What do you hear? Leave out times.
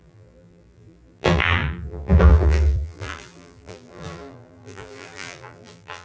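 Pool balls knocking on a pool table.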